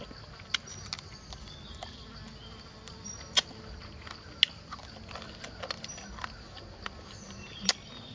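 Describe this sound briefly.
Steady high-pitched drone of insects.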